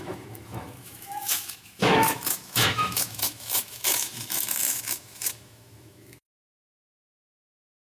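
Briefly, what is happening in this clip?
Masking tape being peeled off the plastic case of a freshly spray-painted calculator.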